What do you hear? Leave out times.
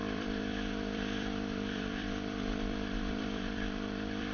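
2006 Suzuki RM-Z250 dirt bike's single-cylinder four-stroke engine running steadily under way.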